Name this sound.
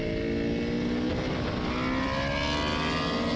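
motorcycle engine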